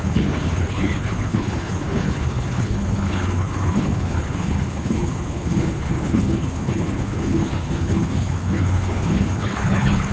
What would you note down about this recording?
Folk jam competes with sounds from soccer practice and traffic as heard from park bench.